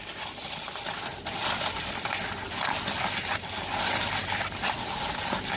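Plastic bubble wrap being pulled off a bottle and crinkled by hand, a steady crackly rustle with a few sharper crackles, the loudest about two and three seconds in.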